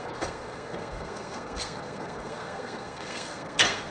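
A few faint clicks and one sharp knock just before the end, from a microwave's metal wall-mounting plate being handled and fixed against the wall.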